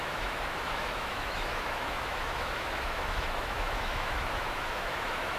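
Steady outdoor background noise: an even hiss with an uneven low rumble beneath it. No distinct bird call or other single event stands out.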